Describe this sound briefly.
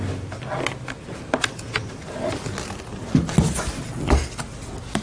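Scattered clicks and knocks of equipment being handled at a lectern.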